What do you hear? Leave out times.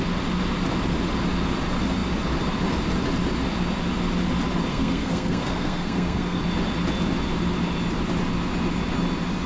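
Odakyu 1000 series electric train, heard from on board, with its Mitsubishi GTO-thyristor VVVF inverter and traction motors whining and climbing slowly in pitch as the train gathers speed.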